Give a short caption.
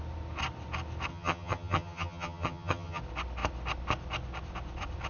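A sharp wood chisel paring slicing cuts across the dense end grain of a rifle stock's fore-end.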